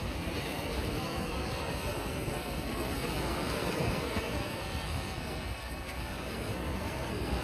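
Surf breaking and washing up the beach around the hull of a stranded sailboat, with wind noise on the microphone.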